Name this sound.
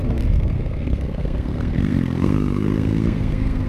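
motorcycle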